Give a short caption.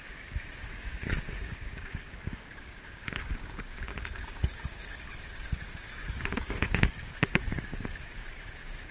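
Small mountain stream rushing and splashing down over rocks in a steady hiss, with a few short, dull bumps.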